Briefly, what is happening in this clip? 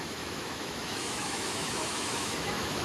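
Waterfall rushing down over rock slabs: a steady, dense rush of falling water that grows gradually louder.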